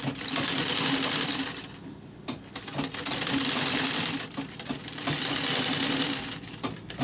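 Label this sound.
sewing machine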